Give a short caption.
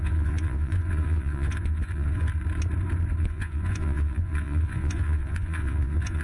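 Wind and road vibration on a seat-post-mounted GoPro Hero 2 as the bicycle rides over asphalt: a loud, steady low rumble with frequent small clicks and rattles.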